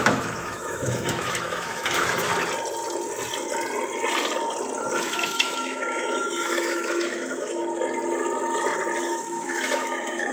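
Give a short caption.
Tap water running hard into a perforated metal colander of pumpkin seeds being rinsed in a metal sink, with a few sharp knocks of metal and seeds.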